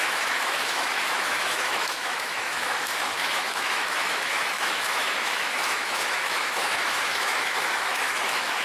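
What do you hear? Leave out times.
Audience applauding.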